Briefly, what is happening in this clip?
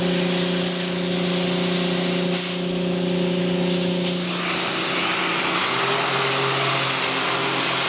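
Pneumatic random orbital sander with vacuum dust extraction sanding a solid surface countertop: a steady whirring hiss.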